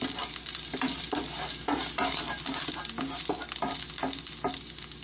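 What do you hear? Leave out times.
Chopped garlic sizzling and crackling in hot cooking oil in a nonstick frying pan: a steady hiss with many sharp pops.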